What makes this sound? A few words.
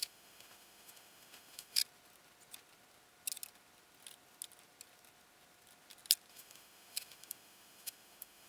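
wood boards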